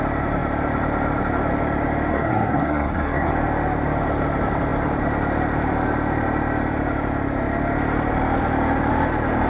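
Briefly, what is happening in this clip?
2011 Kymco MXU 400 4x4 ATV's single-cylinder engine running steadily under way. Its pitch rises and falls a little with the throttle.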